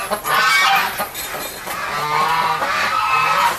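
Geese honking repeatedly, loudest about half a second in.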